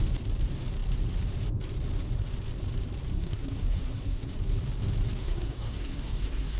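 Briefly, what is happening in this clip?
Inside a car driving through heavy rain: rain hissing on the windshield and body over a steady low rumble of tyres and engine.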